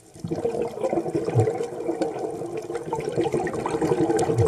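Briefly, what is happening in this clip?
Scuba diver breathing through a regulator, heard underwater: a short hiss of inhalation.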